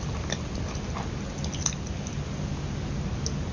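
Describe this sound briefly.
Close-miked chewing of a soft, sticky glutinous rice cake (loh mai chee, mochi skin with ground nuts and sugar): wet mouth clicks and smacks scattered throughout, over a steady low hum.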